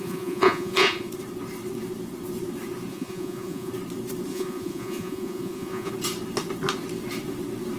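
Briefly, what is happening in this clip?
Sharp clicks and taps of craft tools and foam pieces being handled on a cutting mat, over a steady low background hum.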